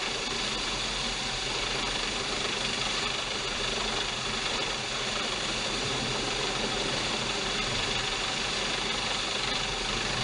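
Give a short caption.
Coast Guard MH-65 Dolphin helicopter hovering low overhead during a hoist, its turbine whine and rotor noise running loud and steady, with the downwash blowing across the microphone.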